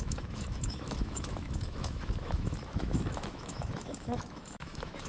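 A dog walking on leash along a paved sidewalk, heard close up from its vest: a running clatter of quick clicks and clinks from the metal clips on its harness and its steps, over low rumbling handling noise.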